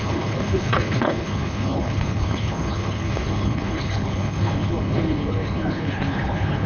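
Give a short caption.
Insects chirring steadily in a high, continuous tone.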